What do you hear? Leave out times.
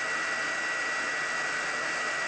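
Craft embossing heat gun running steadily: blowing hot air with a steady high whine, melting embossing powder on a stamped card.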